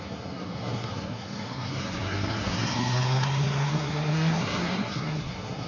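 Motor vehicle engine noise that grows louder from about one and a half seconds in, its pitch rising slowly, then eases off near the end.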